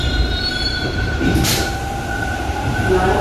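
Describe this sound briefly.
TTC T1 subway car running on the rails with a steady low rumble as it slows into a station.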